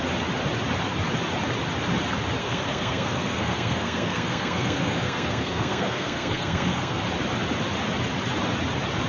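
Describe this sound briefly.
Waterfall pouring down a rock face into a shallow pool: a steady, even rush of falling and churning water.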